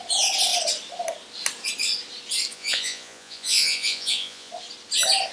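Small birds chirping repeatedly in short bursts, with a couple of faint clicks.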